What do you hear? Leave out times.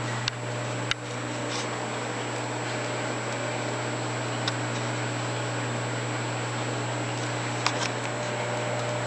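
Steady low hum and water noise from running aquarium equipment: a pump and water moving through the tank and sump.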